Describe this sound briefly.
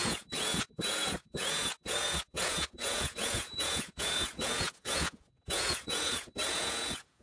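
Cordless drill boring the first, smaller pilot holes through the plastic rim of a Pelican Trek 60 sled.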